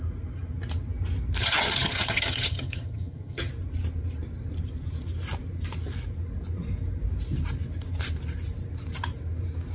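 Trading-card pack wrapper torn open with a crinkly rip about one and a half seconds in, followed by faint clicks and slides of the cards being flipped through.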